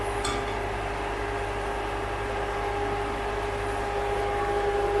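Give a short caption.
Kitchen range hood fan running with a steady hum and whine.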